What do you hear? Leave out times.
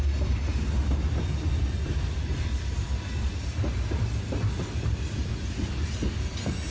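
Loaded freight hopper cars of a woodchip train rolling past on a curve, with a steady low rumble and wheel clatter.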